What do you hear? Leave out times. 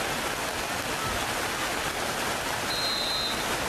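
Steady hiss of rain, with faint voices under it.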